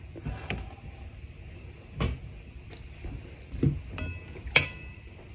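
A metal spoon clinking and scraping on a ceramic plate while slices of green mango are handled, with scattered soft clicks and knocks. A short ringing clink comes about four and a half seconds in, followed by the sharpest strikes about a second later.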